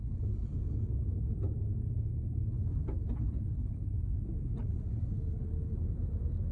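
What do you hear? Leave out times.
Steady low rumble of a moving road vehicle's engine and tyres, heard from inside the vehicle, with occasional knocks and rattles.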